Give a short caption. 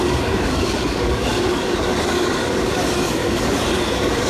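Train rolling along the track, its wheels clicking rhythmically over rail joints.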